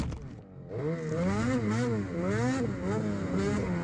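Snowmobile engine revving up and down again and again as the throttle is worked while riding through snow. The sound drops away briefly about half a second in, then picks back up.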